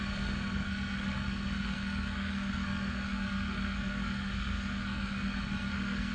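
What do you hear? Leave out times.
Balerit 82 ultralight's engine running steadily at takeoff power, holding one even pitch through the takeoff run and climb-out, with wind rushing over the microphone.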